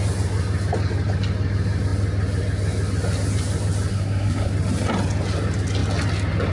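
Tractor engine running steadily, with a couple of short knocks as the loader works the bedding, the loudest about four and a half seconds in.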